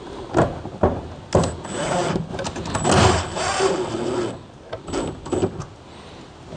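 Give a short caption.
Cordless impact driver running in a few short bursts, driving screws to fix a plastic glove box into a boat's console, between knocks and clicks of the plastic box and screws being handled.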